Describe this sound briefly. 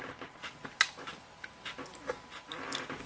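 Person chewing a crunchy fried-tortilla tostada topped with lettuce and tomato, with small crackling crunches and wet mouth sounds.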